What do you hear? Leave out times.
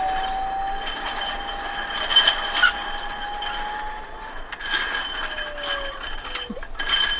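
Steel roller slide rattling as a small robot rides down it: the rollers clatter and click continuously, with a steady high whine and a few drawn-out squeals.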